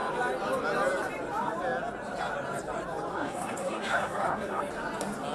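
Crowd chatter: many people talking at once, their conversations overlapping, in a large room.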